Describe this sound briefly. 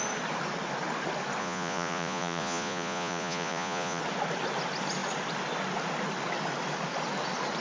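Small creek running steadily over rocks, an even rush of water, with a few faint high chirps.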